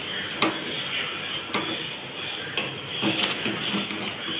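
Wooden spatula stirring thick cornflour halwa in a stainless steel pan, scraping against the pan with a few light knocks.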